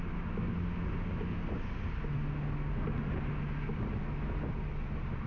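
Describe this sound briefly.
Ford Focus ST's 2.0-litre turbocharged four-cylinder breathing through an MBRP aluminized cat-back exhaust and catless downpipe, heard from inside the cabin.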